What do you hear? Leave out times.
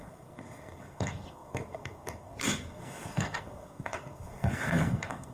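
Plastic K'nex rods and connectors clicking as they are snapped together and set down on a wooden table: scattered sharp clicks.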